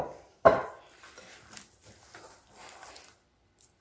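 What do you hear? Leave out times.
Hand kneading a stiff maida-and-oil dough in a glass bowl.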